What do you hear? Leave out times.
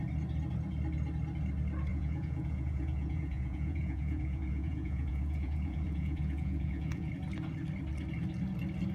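1964 Chevrolet Impala's engine running with a low rumble.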